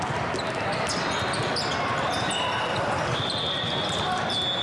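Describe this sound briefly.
Busy volleyball hall din: many voices of players and spectators from several courts, with volleyballs being hit and bouncing and short high sneaker squeaks on the courts, all echoing in a large hall.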